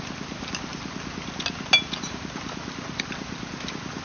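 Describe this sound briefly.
Metal spoons and forks clinking against plates while eating.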